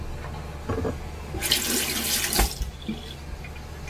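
Water running or pouring for about a second, starting about one and a half seconds in, with a few light knocks from kitchenware around it.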